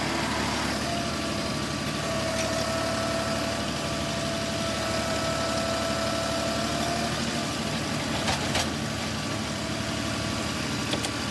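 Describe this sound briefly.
Compact tractor's engine running steadily.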